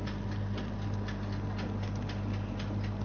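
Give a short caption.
Electric oven humming steadily.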